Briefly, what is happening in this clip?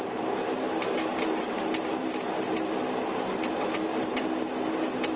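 Steady engine drone heard from inside a moving vehicle, with frequent sharp, irregular clicks and rattles.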